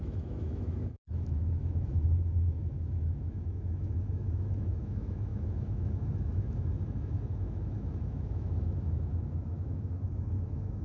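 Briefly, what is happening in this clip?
Steady low rumble of engine and road noise inside the cabin of a moving vehicle.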